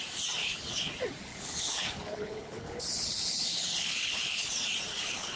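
Tyres hissing on a wet road surface, in waves that swell and fade, the longest swell from about two and a half to four and a half seconds in.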